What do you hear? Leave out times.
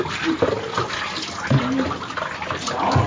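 Water splashing and trickling on a wet concrete floor during hand washing, with scattered knocks and scrapes.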